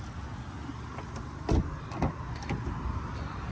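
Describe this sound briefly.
Doors of a 2016 Honda CR-V being worked.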